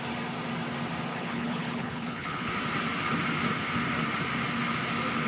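Running noise of a block-braked Halberstädter compartment coach at speed, heard from inside: a steady rumble and hiss of wheels on rail. About halfway through it grows louder and a high-pitched ringing joins it.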